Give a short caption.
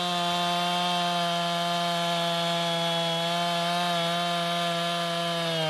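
Husqvarna 445 two-stroke chainsaw running at full throttle while its chain cuts through a log.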